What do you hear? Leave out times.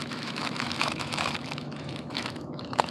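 Plastic Amazon mailer bag crinkling and crackling as it is handled and pulled at to get it open.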